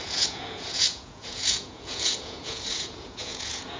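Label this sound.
razor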